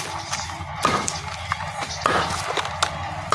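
Billhook chopping dry grass and palm frond on a wooden block: four sharp chops roughly a second and a quarter apart, with a few lighter ticks between them.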